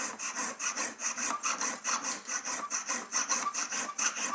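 Jeweller's piercing saw cutting through a metal ring blank, taking off the surplus to size the ring. Quick, even back-and-forth rasping strokes, several a second.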